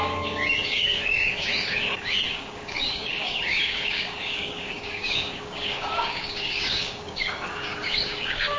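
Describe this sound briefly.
Many small birds chirping and twittering at once, a busy overlapping chatter of short high chirps.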